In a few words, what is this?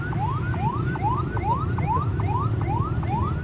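ambulance siren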